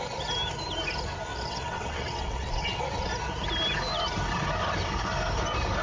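Outdoor wildlife ambience. A small high chirp repeats evenly about twice a second, while short whistled bird calls that bend in pitch come every second or so over a low rumble, and lower short calls join in from about four seconds in.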